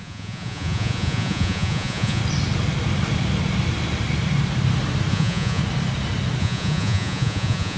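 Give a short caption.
Steady low background rumble.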